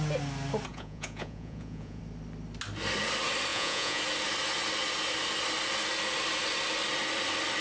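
A few light clicks of handling, then about three seconds in an electric workshop machine starts and runs steadily with a rushing whir and a faint high whine. Before that, a low steady hum dies away within the first second.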